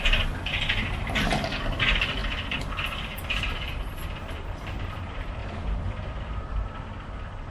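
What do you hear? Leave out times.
Outdoor city traffic by a river: a steady low rumble.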